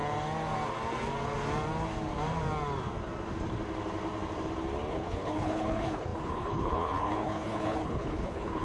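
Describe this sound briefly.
Small 50cc two-stroke dirt bike engines revving, their pitch rising and falling over and over as the throttle is worked, with more than one engine heard at once.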